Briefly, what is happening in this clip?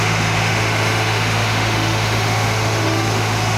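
Tata Hitachi EX70 hydraulic excavator's diesel engine running steadily while the machine digs. Its note shifts a few times, and there are a few short knocks in the first part.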